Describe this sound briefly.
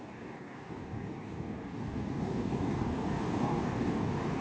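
Ocean surf breaking and washing up a sandy beach, coming in slow surges.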